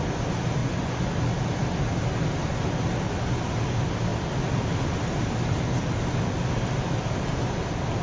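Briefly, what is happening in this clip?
Steady road and wind noise inside a car's cabin cruising at motorway speed, a constant low rumble from the tyres and engine with no change in pace.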